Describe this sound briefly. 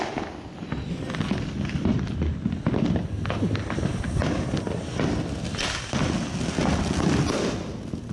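Consumer fireworks going off: a dense, irregular run of sharp bangs and crackling pops.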